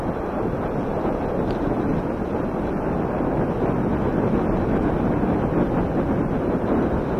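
Wind buffeting the microphone of a bicycle-mounted camera while coasting fast downhill: a steady rushing noise, heaviest in the low end.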